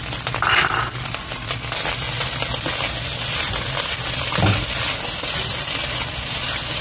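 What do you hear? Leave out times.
Fried rice with mixed vegetables sizzling in a nonstick frying pan as a spatula stirs and tosses it, with a few sharp knocks of the spatula against the pan.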